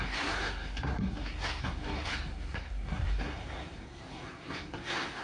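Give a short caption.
Foam packing end caps being pulled off a laptop in its black protective sleeve: foam rubbing and squeaking and the sleeve rustling in irregular scrapes.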